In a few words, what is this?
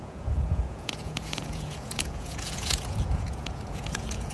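leaves rustling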